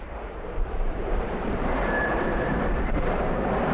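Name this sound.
airplane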